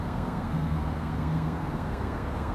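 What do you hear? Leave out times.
Steady low background rumble with a droning hum that fades in and out.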